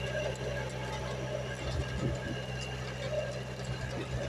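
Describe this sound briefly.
Small water-well drilling rig running steadily: its electric motor drives the drill rod, giving a constant low hum with a thin high whine over it and a few light knocks.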